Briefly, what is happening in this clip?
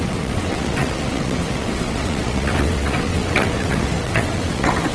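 Diesel excavator engine running steadily under work.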